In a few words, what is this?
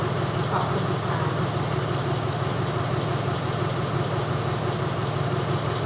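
diesel locomotive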